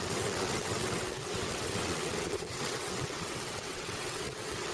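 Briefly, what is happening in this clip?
Storm waves on Lake Superior crashing and breaking against the shore in gale-force wind, with heavy wind buffeting the microphone. The wash and wind run on steadily.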